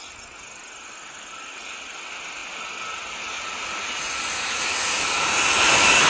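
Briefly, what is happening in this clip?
Tokaido Shinkansen bullet trains passing at high speed.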